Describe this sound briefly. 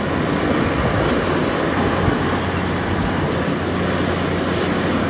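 Doosan DX530 excavator's diesel engine running steadily as the machine swings.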